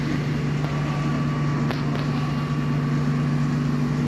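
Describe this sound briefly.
Electric multiple-unit train at a station platform, its traction and onboard electrical equipment giving a steady low hum on two notes.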